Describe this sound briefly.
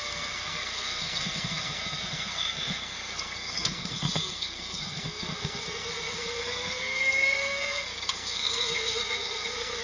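Go-kart running hard around a track, heard from the driver's helmet. Its motor whine climbs in pitch as it speeds up on each straight and falls back for the corners, again and again.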